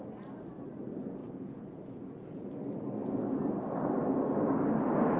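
Jet noise from a formation of Blue Angels F/A-18 Hornets flying overhead, a rushing sound that grows louder over the last couple of seconds.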